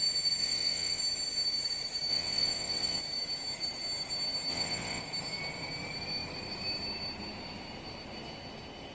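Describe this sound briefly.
Diesel locomotive 730 618 hauling a train of flat wagons, rolling past and pulling away, with high-pitched wheel squeal and a whine that slowly rises in pitch.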